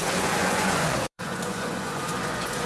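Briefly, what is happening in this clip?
UAZ-469 off-road vehicle's engine running under load as it drives through slushy, icy water, with a constant hiss of splashing.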